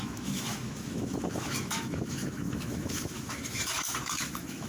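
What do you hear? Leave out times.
Wind buffeting the microphone in a steady low rumble, with scattered rustling and clattering as a plastic sack and scrap cans and bottles are handled.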